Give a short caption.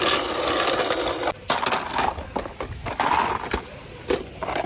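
Plastic toy fire rescue truck pushed by hand over rough concrete, its wheels rolling and scraping in short irregular bursts.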